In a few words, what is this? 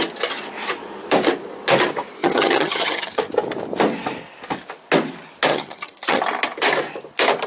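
hammer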